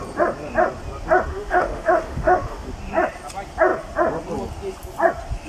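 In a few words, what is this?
dog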